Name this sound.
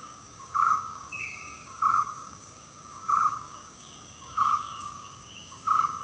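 bird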